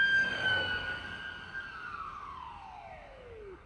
Emergency Ambulance Pass
An ambulance siren passing from left to right.
Ambulance, Alarm, Siren, Emergency